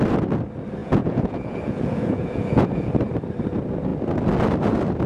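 Wind buffeting the microphone at the open window of a moving Rhaetian Railway train, over the train's steady running noise on the rails. Two sharp clicks stand out, about a second and a half apart.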